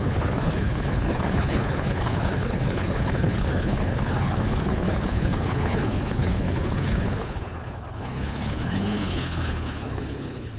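Side-by-side UTV engine running steadily under way, with tire and wind noise over a gravel trail. About seven seconds in, the sound drops and an engine's pitch rises and falls several times.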